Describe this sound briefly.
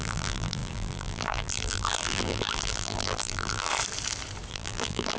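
Close-miked eating of fried cheese balls: the crisp fried shells crunch with many irregular crackles as they are bitten, along with chewing of the soft cheese filling.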